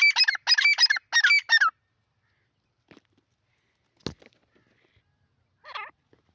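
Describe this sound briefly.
Grey francolin calling.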